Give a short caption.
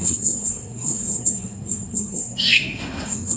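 Small caged songbirds, canaries among them, calling.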